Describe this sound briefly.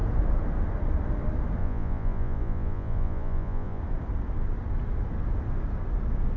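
Steady city road traffic.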